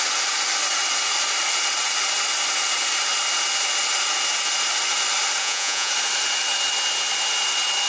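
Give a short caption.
Handheld hair dryer running steadily, a continuous rush of air with a faint high whine over it.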